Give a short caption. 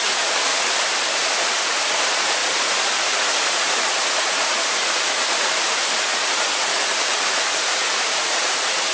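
Steady underwater hiss and rush of a swimming pool picked up by a submerged camera, with a faint steady hum underneath.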